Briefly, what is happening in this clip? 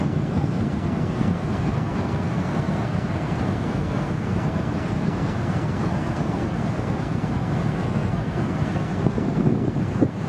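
Steady low rumble on a cruise ship's open deck: the ship's machinery running, with wind on the microphone.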